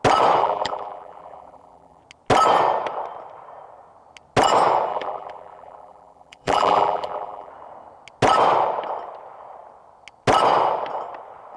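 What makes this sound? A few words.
pistol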